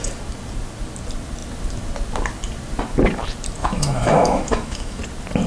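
Close-miked eating sounds: a sip of spicy ramyeon broth from a spoon, chewing and mouth noises, and chopsticks clicking against the ceramic bowl, with a few louder wet bursts about three and four seconds in.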